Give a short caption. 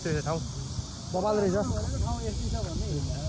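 Men's voices talking in short snatches, over a steady high-pitched insect drone.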